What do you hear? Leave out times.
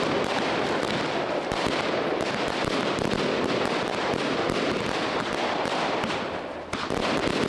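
Fireworks display in full barrage: a dense, continuous run of bangs and crackling bursts.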